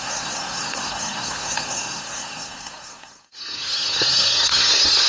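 Insects chirping in an even, repeating rhythm in dense vegetation. A little over three seconds in, the sound drops out briefly at an edit. It comes back as a louder, denser high-pitched insect buzz, with one sharp click about a second later.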